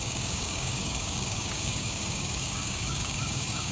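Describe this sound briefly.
Steady outdoor background: a low rumble and a high hiss.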